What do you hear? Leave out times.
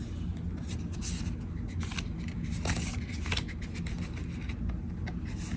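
Magic: The Gathering trading cards being slid one at a time from the front to the back of a hand-held stack: irregular soft swishes and small flicks of card stock rubbing on card stock, over a steady low hum.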